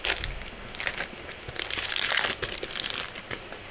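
Foil wrapper of a Weiss Schwarz booster pack crinkling as it is torn open and pulled off the cards: an irregular run of crackles, loudest a little past the middle.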